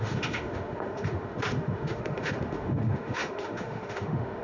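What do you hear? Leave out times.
Small spoon stirring in a bowl, scraping and clinking against its sides.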